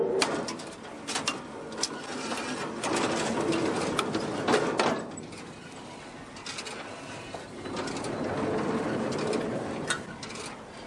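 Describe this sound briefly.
Small square baler being turned over slowly by hand at the flywheel to test its cycle.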